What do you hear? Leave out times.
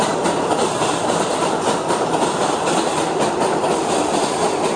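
New York train pulling away from a station: a steady clatter of wheels over the rails, with a faint whine.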